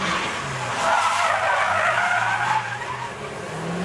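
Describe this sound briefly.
Mitsubishi Lancer Evolution rally car sliding through a hairpin.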